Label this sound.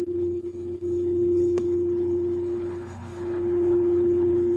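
singing bowl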